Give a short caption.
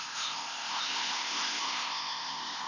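Several 1:8 scale RC off-road buggies racing, their small nitro engines buzzing at high revs and rising and falling in pitch as they accelerate and brake through the corners.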